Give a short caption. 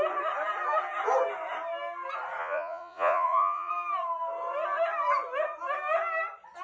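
Dogs, among them a husky, howling: long, wavering howls that rise and fall in pitch, one after another with short breaks between them.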